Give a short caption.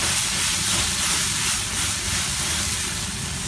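Chopped onions sizzling steadily as they sauté in oil in a non-stick frying pan over a high gas flame.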